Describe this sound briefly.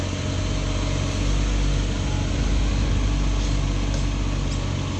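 Side-loader garbage truck's diesel engine running and revving up and back down several times.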